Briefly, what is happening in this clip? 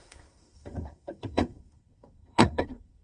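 Cordless drill-driver running a screw into an RV air-conditioner's plastic ceiling shroud. Scattered clicks and knocks of the bit and screw being handled come first.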